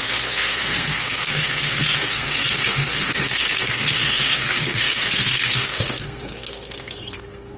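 Kitchen sink faucet running a full stream onto a rag held under it, then shut off abruptly about six seconds in. After that come quieter small sounds of the wet rag being squeezed out over the sink.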